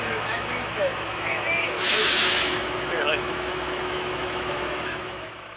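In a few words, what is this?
paving machinery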